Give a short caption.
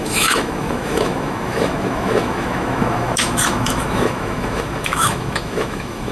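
Biting into and chewing raw apple slices close to the microphone: an irregular run of crisp crunches.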